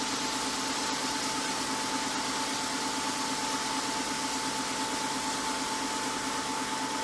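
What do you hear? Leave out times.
Tank sprayer's pump running with a steady hum.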